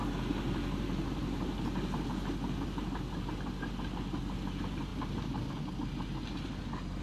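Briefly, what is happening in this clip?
Remote-control toy crawler bulldozer running steadily as it pushes gravelly sand with its blade, a constant engine-like mechanical drone.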